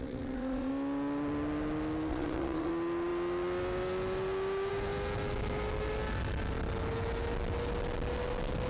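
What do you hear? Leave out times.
Kawasaki Ninja ZX-25R's 250 cc inline-four engine through a Best3 aftermarket exhaust, loud and high-revving under way.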